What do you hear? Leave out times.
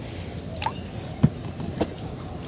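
Small boat on water: water slopping against the hull, with irregular knocks and clatter from gear being handled aboard.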